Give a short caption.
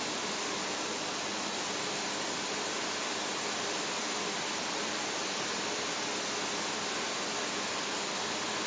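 Cold spray gun running: a loud, steady hiss of heated compressed air at 140 psi carrying silicon carbide powder out of the nozzle at supersonic speed.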